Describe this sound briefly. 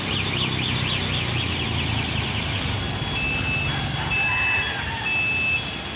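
Busy street-market ambience.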